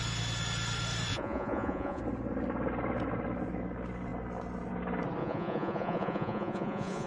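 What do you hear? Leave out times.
Steady engine drone with a low hum and several high, whining tones.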